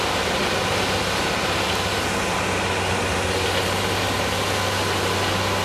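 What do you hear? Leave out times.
Heavy diesel machinery running steadily under load: a Volvo L110H wheel loader driving an Øveraasen UPV450 rotary snow blower with its own roughly 450 hp engine, a loud, even drone with a strong low hum.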